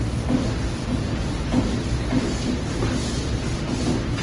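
Wet sanding by hand: 800-grit sandpaper on a sanding block rubbed back and forth over the clear coat of a Chevrolet Impala door. It makes a soft scrubbing stroke that repeats a little under twice a second.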